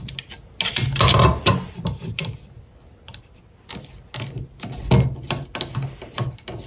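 Light metallic clicks and knocks of a Bosch RA1054 router guide being assembled by hand on a wooden workbench, as its metal rods are seated in the guide body and its locking knobs tightened. A denser run of clicks comes about one and a half seconds in, then scattered single clicks.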